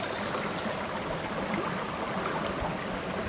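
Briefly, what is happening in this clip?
Small, shallow mountain stream running steadily over stones.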